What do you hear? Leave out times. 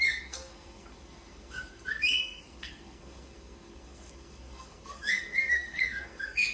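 Lutino cockatiel whistling, singing phrases of quick rising whistled notes in several bursts with short pauses between.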